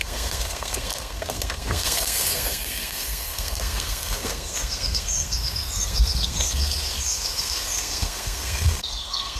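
Forest-floor ambience: dry leaf litter rustling and twigs clicking over a low rumble of wind or handling on the microphone. From about halfway, a songbird repeats a phrase of short, high, falling notes.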